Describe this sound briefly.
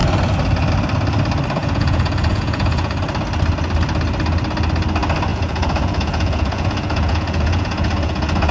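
Diesel engine of a Sonalika DI 42 RX tractor running steadily.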